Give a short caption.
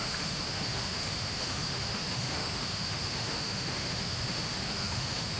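Steady insect chorus: a continuous high buzz with no break, over a low, even background rumble.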